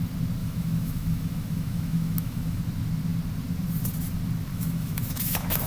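Steady low room hum, with faint paper rustling near the end as a picture book's page is handled and turned.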